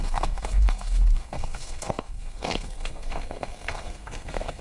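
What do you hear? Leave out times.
Horses walking on a dirt trail, their hooves striking in an uneven, unhurried clip-clop.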